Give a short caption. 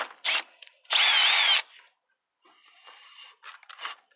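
Milwaukee cordless drill with a 5/16-inch bit boring holes through a car's mesh grille.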